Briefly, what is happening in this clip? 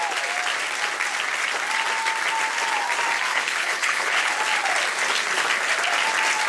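A crowd applaudes steadily, with drawn-out cheers and whoops from voices rising above the clapping.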